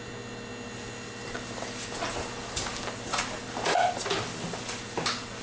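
A book being handled: a few soft rustles and light taps, the loudest a brief knock about four seconds in, over a steady hum and hiss.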